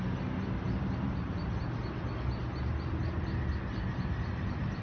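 City street traffic noise: a steady low rumble of passing cars, with a faint high ticking that repeats a few times a second.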